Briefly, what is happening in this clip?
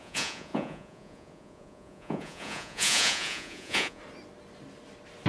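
Steel tape measure being pulled out and slid along a board, a series of short rasps and clicks.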